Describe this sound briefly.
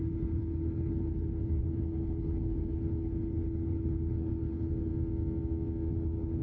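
Boeing 737-800's CFM56-7B jet engines at take-off thrust, heard from inside the cabin over the wing, as the aircraft leaves the runway and climbs out: a loud, steady drone with a strong humming tone over a low rumble.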